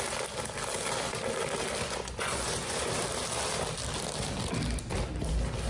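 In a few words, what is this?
packaging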